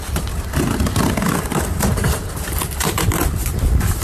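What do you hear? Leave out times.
Scissors slitting the packing tape on a cardboard box: the blade scrapes along the cardboard, with several sharp snips, over a steady low rumble.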